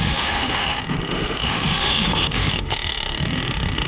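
Big-game lever-drag reel being cranked to winch in a hooked shark, its gears whirring steadily and stopping near the end, over wind buffeting the microphone.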